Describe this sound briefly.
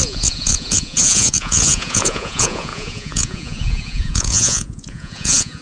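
Fishing reel being cranked in short, irregular bursts, a hissy high-pitched whirr as the line is wound in.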